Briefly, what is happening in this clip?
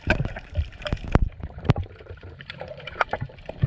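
Seawater sloshing and gurgling around a spear fisher moving through the water, with irregular splashes and scattered sharp clicks and knocks.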